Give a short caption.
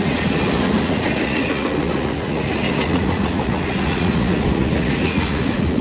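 Intermodal freight cars carrying double-stacked containers and trailers rolling past close by: a steady loud rumble of steel wheels on rail with a rhythmic clickety-clack of the trucks.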